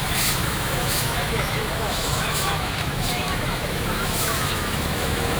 Caishi St., Changhua City - walking in the Street
Walking in the market, walking in the Street
Changhua County, Taiwan, 19 January 2017